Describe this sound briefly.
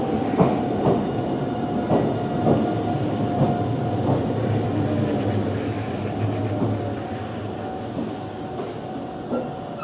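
A Meitetsu 1200 series electric train pulls into a station and brakes to a stop.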